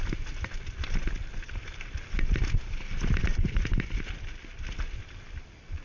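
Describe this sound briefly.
Mountain bike riding fast down a rough dirt trail: a steady low rumble of wind and tyres on the ground.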